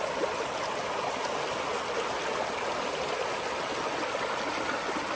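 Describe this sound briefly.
Shallow stream running fast over rocks: a steady rush and splash of water.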